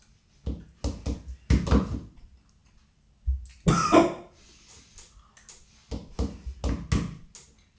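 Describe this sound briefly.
A metal spoon knocking and scraping in a plastic bowl as a man eats wet dog food, with clusters of small clicks and mouth noises.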